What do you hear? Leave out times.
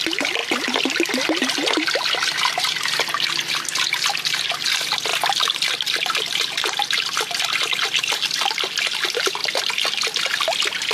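Water trickling and splashing steadily as a small bamboo water wheel spills into a pool.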